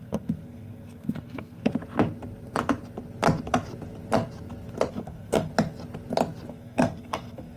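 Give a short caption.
Silicone push-pop bubble fidget toys being pressed by fingers.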